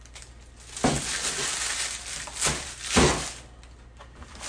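Heavy cast iron grill grate in plastic wrap being lifted out of its cardboard box, the wrap and cardboard rustling, then a knock and a heavier thump about three seconds in as the grate is set down on a wooden table.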